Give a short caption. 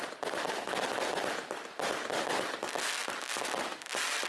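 Vulcan 'Intense' multi-shot firework barrage firing in rapid succession.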